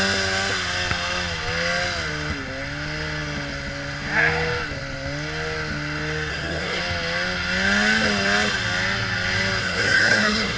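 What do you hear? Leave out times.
Ski-Doo Summit snowmobile engine revving in deep powder.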